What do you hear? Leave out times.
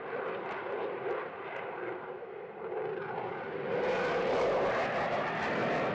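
Eurofighter Typhoon F2's twin EJ200 jet engines roaring loudly through a display pass.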